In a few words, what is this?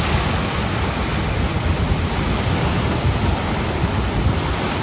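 ocean waves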